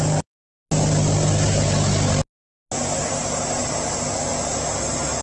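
A steady low motor drone over a high, even insect shrill, broken three times by half-second dropouts to silence.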